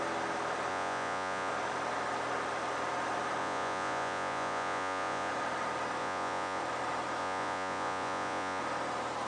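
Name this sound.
aircraft engine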